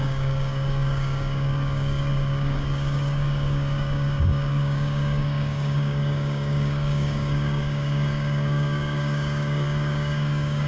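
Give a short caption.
Small inflatable speedboat's engine running steadily under way, with wind and water noise.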